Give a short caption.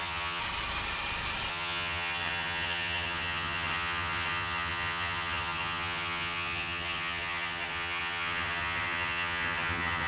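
Hyundai Porter II light truck's engine idling steadily, heard up close through the open engine compartment beneath the cab seat.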